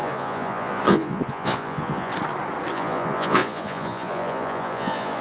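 Steady outdoor background noise with a few sharp knocks and clicks. The loudest comes about a second in and a second one near three and a half seconds in.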